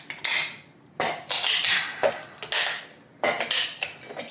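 A glass shot glass grinding peppercorns and fennel seeds against the bottom of a metal bowl, used as a makeshift pestle. It makes a gritty scraping with clinks, in about four rough strokes of a second or so each.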